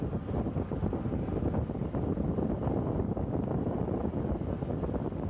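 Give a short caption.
Golf cart driving along an unpaved dirt road: a steady rumble of its tyres and running gear, with wind buffeting the microphone.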